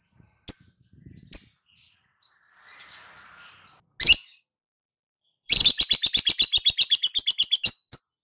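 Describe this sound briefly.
Lovebird calling with sharp, high chirps at irregular intervals.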